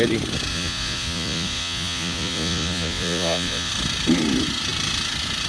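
Small petrol engine of a backpack power sprayer running steadily, with a few short voices over it.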